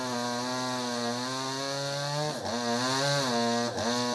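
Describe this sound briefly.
Two-stroke top-handle chainsaw running at high revs while cutting through tree branches, its pitch wavering under load. Several times the engine drops in pitch and revs back up.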